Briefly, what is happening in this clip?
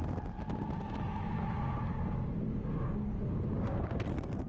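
Subaru BRZ's flat-four engine revving hard and rising and falling in pitch while drifting, heard from inside the cabin, with tyres skidding and squealing on the slides.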